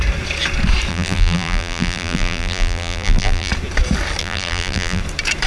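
Skis and ski poles knocking and scraping on packed snow as a skier shuffles in place: scattered, irregular light clicks and knocks over a low, steady rumble.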